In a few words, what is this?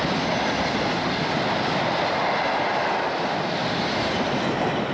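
freight train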